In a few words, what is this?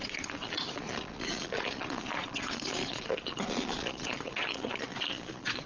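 chewing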